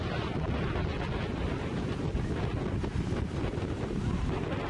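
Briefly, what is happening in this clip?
Wind buffeting the microphone in a steady low rumble, over small surf waves breaking on a sandy beach.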